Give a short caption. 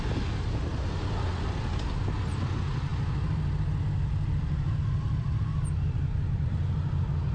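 Motorcycle on the move: a 1998 Honda VFR800's V4 engine running steadily under constant wind noise.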